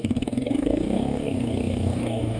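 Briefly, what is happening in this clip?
Quad bike's engine, heard from on board while riding a dirt enduro trail, revving up and easing off in repeated surges.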